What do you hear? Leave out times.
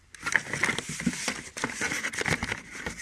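Cardboard box and packaging rustling, crinkling and scraping as an angle grinder and its power cord are pulled out of the box by hand. The handling comes in three stretches with short quiet pauses between.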